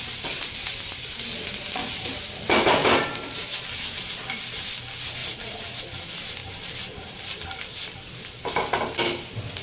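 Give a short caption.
Grated carrot and sliced French beans sizzling in oil in a non-stick pan while a wooden spatula stirs and scrapes them.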